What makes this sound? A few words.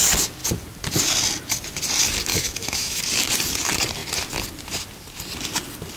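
palm leaves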